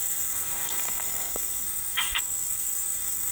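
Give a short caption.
Evening insect chorus of crickets, a steady high-pitched chirring.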